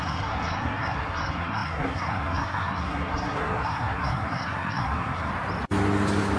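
Ride noise of the Salève aerial cable car: a steady rush that cuts off abruptly about five and a half seconds in, followed by a steady low hum.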